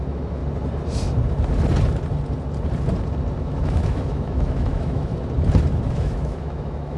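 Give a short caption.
Truck road noise heard from inside the cab: a steady low rumble of tyres and engine on a badly broken road surface. A few sharp knocks and rattles come as it jolts over holes.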